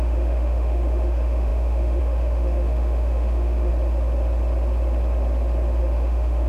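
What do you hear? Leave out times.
A steady, unchanging low hum with a few fainter steady tones above it: constant background noise of a room or the recording, with no other sound standing out.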